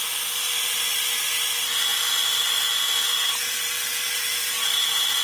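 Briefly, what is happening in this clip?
Handheld hair dryer running steadily, a loud blowing hiss with a constant motor tone and a high whine that comes and goes as the dryer is moved along the round brush.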